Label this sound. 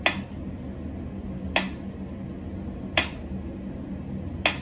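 metronome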